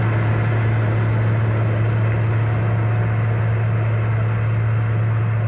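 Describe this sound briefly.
Claas Mega combine harvester working in standing corn: a steady deep engine drone with the dense rushing noise of the header and threshing.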